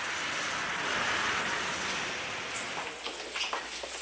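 A car driving slowly, heard from inside, with a steady hiss of tyres and engine that dies away about three seconds in, followed by a few light taps near the end.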